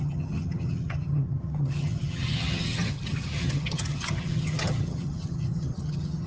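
Scattered light metallic clicks and taps as small valve-cover nuts and parts are handled on the engine, over a steady low hum. A brief rustling hiss comes about two to three seconds in.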